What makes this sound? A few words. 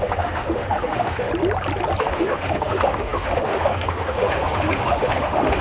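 stream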